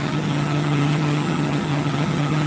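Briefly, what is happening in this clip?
Passenger motor launch's engine running steadily at full speed, a low even hum over the rush of water from the hull and wake.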